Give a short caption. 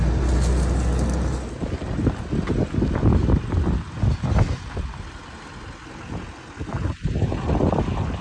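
Pickup truck engine running.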